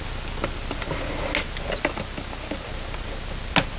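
Wire snips cutting through thin hookup wires: two sharp clicks, the first about one and a half seconds in and the louder, the second near the end, with a few faint ticks between.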